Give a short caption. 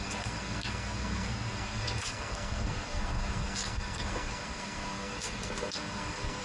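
Close-miked eating sounds.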